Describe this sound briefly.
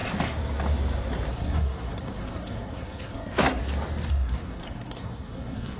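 Scattered small clicks and light taps of hands handling small hand-grinder parts while taking out its carbon brushes.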